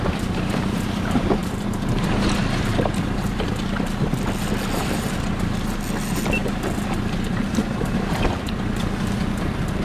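Small boat's motor running with a steady low hum, mixed with wind noise buffeting the microphone.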